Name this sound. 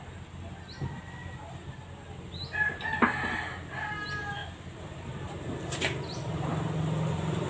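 rooster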